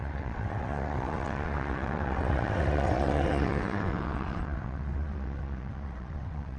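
A pickup truck driving past close by: its tyre and engine noise swells to a peak about three seconds in and fades away over the next second or so, over a steady low rumble.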